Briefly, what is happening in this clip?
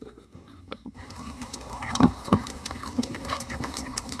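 Cat eating soft, pasty wet cat food from a plastic bowl right beside the microphone: wet smacking and chewing.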